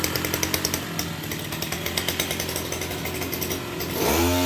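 Ranee 302 30cc brush cutter engine running steadily, then blipped to full throttle about four seconds in, rising sharply in pitch and loudness and dropping back at once. The quick, crisp pickup shows how strongly the engine answers the throttle.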